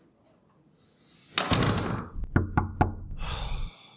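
Knuckles knocking on a wooden door: a quick run of raps about one and a half seconds in, then four separate knocks.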